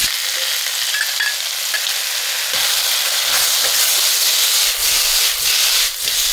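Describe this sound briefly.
Food sizzling in hot oil in a wok, stirred with a metal wok spatula that scrapes and clicks against the pan.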